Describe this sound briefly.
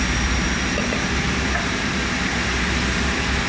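Steady mechanical running noise of a semi-automatic powder auger filling machine.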